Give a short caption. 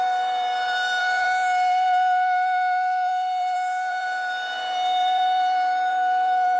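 Federal Signal 2001-SRNB rotating electromechanical outdoor warning siren sounding its steady full-alert tone. The loudness swells and fades as the horn sweeps round.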